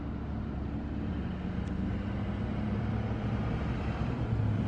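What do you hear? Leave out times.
Street traffic on a rainy day.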